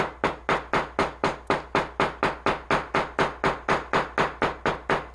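Small hammer striking plant material laid under a paper towel on watercolour paper, in a fast steady rhythm of about four blows a second, pounding it to press the plant's pigment into the paper.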